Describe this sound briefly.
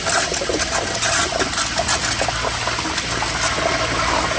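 Sloan Regal flushometer with a 3.5-gallon diaphragm flushing a 1992 Kohler Kingston wall-hung siphon-jet toilet, its supply pressure turned down.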